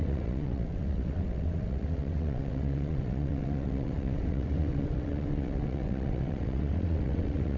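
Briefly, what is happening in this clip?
Scania L94UB Wright Solar single-deck bus heard from inside the saloon.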